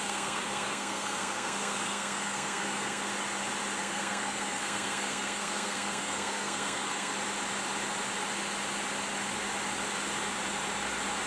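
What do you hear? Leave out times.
Hot air rework station blowing a steady rush of hot air to reflow solder under a replacement MOSFET on a graphics card board.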